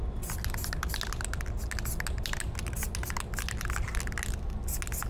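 Aerosol spray paint can hissing in many short, quick bursts as paint is sprayed onto the wall.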